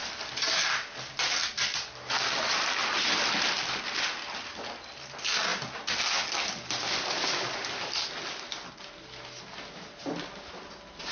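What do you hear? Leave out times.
Packing paper and corrugated cardboard being handled: irregular rustling, crinkling and scraping, with a few sharp knocks of cardboard, as a framed picture is wrapped and packed into a cardboard carton.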